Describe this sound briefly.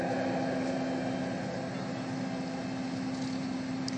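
Steady background hum of a large hangar: one constant low tone over an even hiss, with no change through the pause.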